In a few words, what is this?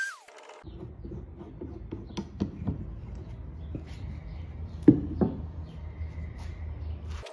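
power tools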